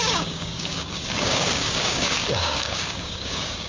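Nylon tent carry bag being opened and handled: fabric rustling and straps shuffling, with a short falling tone about two and a half seconds in.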